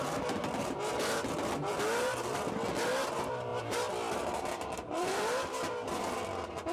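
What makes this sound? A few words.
car exhaust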